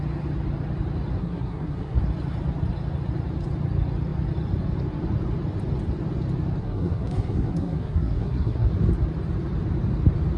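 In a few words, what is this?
tractor engine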